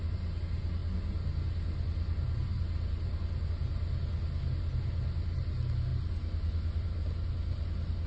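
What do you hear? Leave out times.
Mk1 Audi TT 225 Quattro's replacement BAM 1.8-litre turbocharged four-cylinder idling steadily at about 900 rpm on its first start-up after the engine swap.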